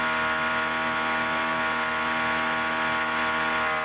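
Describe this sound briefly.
Yamaha 8 hp outboard motor pushing an 8-metre boat along, running steadily.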